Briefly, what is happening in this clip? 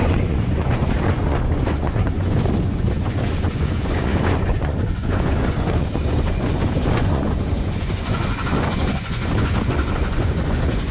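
A steam-hauled passenger train running along the line, its wheels rumbling and clicking over the rails without a break.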